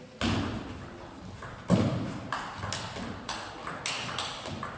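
Table tennis rally: the ball clicking off the bats and the table in quick alternation, about two hits a second, with the loudest hit about two seconds in.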